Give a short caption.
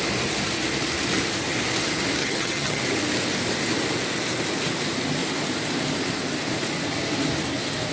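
Märklin H0 model trains running on metal track: a steady rolling noise of small wheels on the rails mixed with the hum of their electric motors.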